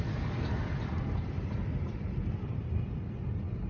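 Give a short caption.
Car cabin road noise while driving slowly in city traffic: a steady low rumble of engine and tyres, heard from inside the car.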